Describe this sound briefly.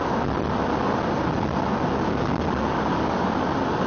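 Steady road noise inside a car's cabin at highway speed.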